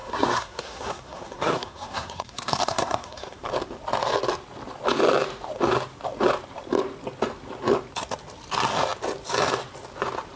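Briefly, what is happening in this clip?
Soft freezer frost crunching as it is bitten off and chewed close to the microphone.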